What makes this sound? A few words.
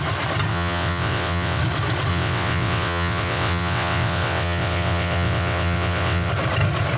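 diesel engine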